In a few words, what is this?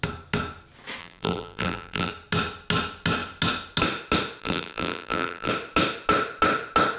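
hammer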